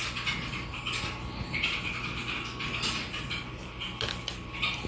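Glossy trading cards being handled and flipped through by hand: faint sliding, rustling and tapping of the card stock, with one sharper click about two-thirds through, over a low steady hum.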